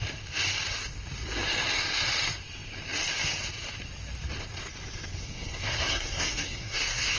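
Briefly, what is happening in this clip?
Snowboard edge scraping and hissing over packed snow in repeated swells as the rider carves turns, over a steady rumble of wind on the microphone.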